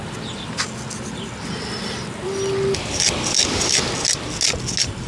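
Handheld pepper grinder being twisted over fish, grinding out pepper in short crisp crunches, about seven of them at roughly three a second, starting about three seconds in.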